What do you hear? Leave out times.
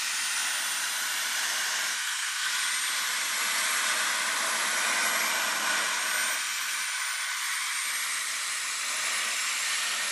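Twin Jetcentral Super Eagle model turbine engines (about 30 lb thrust each) of a large RC F-4 Phantom running, a loud jet hiss with a thin high-pitched whine.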